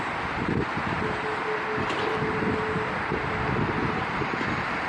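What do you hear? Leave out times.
Düwag N8C articulated tram running in along the track and slowing at the platform.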